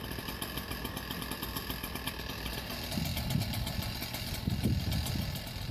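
An engine running steadily at idle, with fine rapid ticking in its sound and louder low rumbles about halfway through and again near the end.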